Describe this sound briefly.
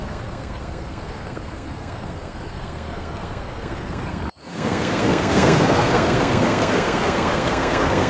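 Recorded ocean waves: the surf swells, slowly ebbs.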